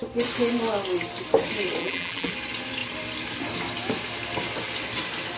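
Seasoned chicken pieces dropping into hot oil in a pot and sizzling, the hiss starting suddenly about a quarter second in and holding steady. A few sharp knocks come as pieces land.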